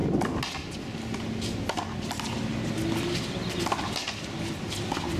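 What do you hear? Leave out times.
Racquetball rally: a series of sharp cracks as the ball is struck by racquets and slams off the concrete front wall, about seven hits at irregular intervals.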